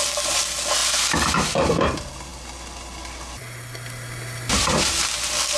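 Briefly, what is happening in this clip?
Sliced eggplant and onion par-frying in plenty of oil in a frying pan: a loud sizzle with a few clinks of stirring or the lid.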